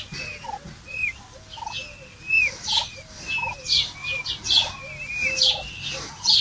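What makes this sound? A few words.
chicks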